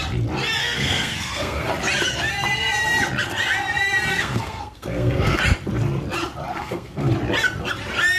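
Pigs squealing over and over: high-pitched calls that rise and fall in pitch and overlap one another, with short breaks about halfway through.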